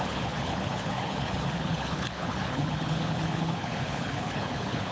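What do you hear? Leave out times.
Steady cabin roar of an Embraer E-190 climbing out after takeoff, heard from a seat by the wing: its GE CF34-10E turbofan engines and the rushing airflow, with faint steady hums underneath.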